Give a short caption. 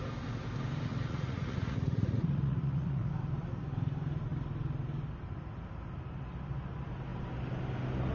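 Motor vehicle engine noise: a continuous low hum that swells and fades.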